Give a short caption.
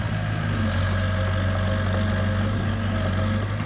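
Kobelco SK60-1 crawler excavator's diesel engine running steadily with a low hum.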